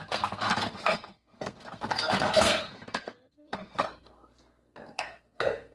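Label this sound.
pots and pans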